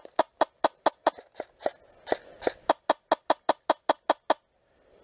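HPA-powered airsoft M4 rifle (Wolverine Inferno Gen I engine) firing a rapid string of about two dozen sharp shots, roughly five a second, that stops about four and a half seconds in.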